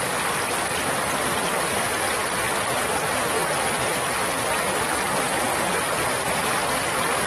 頂草南, 埔里鎮桃米里, Taiwan - In the middle of the river
Bird sounds, In the middle of the river, Sound of water
Zoom H2n MS+XY
Nantou County, Taiwan